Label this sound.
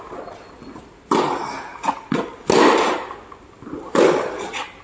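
tennis ball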